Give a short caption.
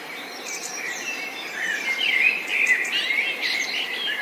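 A chorus of small birds chirping and twittering, with many quick high calls overlapping.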